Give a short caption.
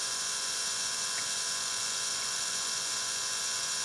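Small liquid-circulation pump running steadily, a machine whine of many steady tones over a hiss.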